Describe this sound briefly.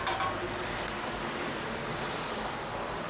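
Steady street traffic noise.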